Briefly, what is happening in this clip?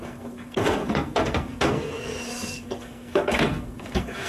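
Sheet-metal side panel of a corn stove being worked loose and lifted off: a string of clicks, scrapes and metal clunks.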